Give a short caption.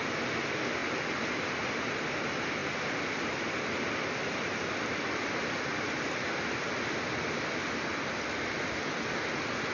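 Heavy rain pouring down in a steady, even downpour.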